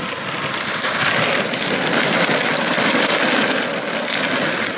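Longboard's urethane wheels rolling over the asphalt street: a steady rolling hiss that grows louder in the middle and eases off toward the end.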